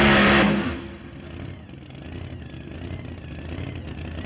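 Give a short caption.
Supercharged pulling-truck engine at full throttle under load.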